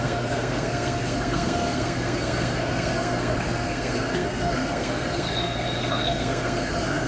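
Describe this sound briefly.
Marine aquarium's water circulation: steady running, splashing water with a low, even hum.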